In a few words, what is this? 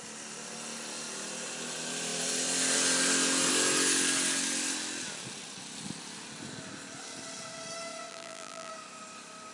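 motorised bicycle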